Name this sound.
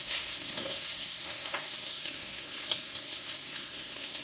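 frying garlic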